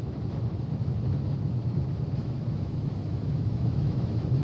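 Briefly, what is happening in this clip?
Natural gas burning at a row of flare pipes.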